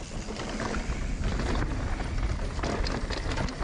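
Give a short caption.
Mountain bike riding fast down a rough dirt trail: heavy wind buffeting on the microphone over the rumble of the tyres, with the bike clattering and knocking over bumps.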